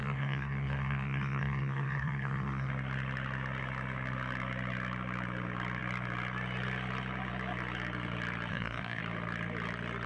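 Fiat 480 tractor's three-cylinder diesel engine running hard and steady under heavy load, dragging a disc harrow; its pitch eases slightly about seven seconds in.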